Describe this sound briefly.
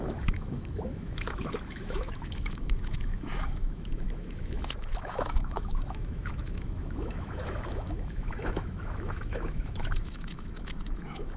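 Canal water splashing and sloshing close to the microphone as a person swims, with many irregular splashes over a low rumble of moving water.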